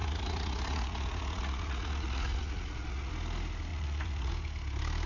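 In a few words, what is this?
tractor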